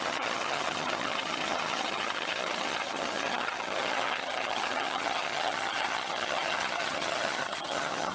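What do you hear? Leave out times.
Eurocopter EC135 air ambulance helicopter.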